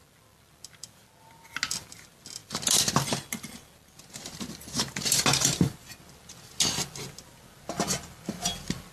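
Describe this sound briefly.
Handling noise from a computer power supply being taken apart: its circuit board and steel case shifting, scraping and clinking, with sharp clicks and rustles in uneven bursts.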